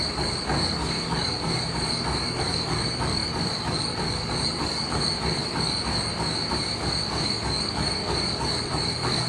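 Treadmill running under a sprinting runner: a steady high-pitched whine from the machine with the regular beat of footfalls on the belt, fading out near the end.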